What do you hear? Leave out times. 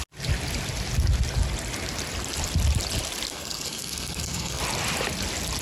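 A small woodland stream trickling and babbling steadily.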